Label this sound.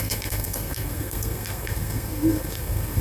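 feeding animals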